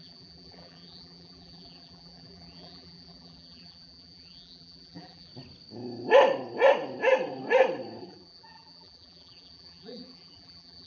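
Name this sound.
dog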